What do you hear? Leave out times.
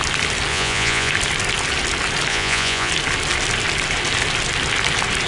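Water boiling.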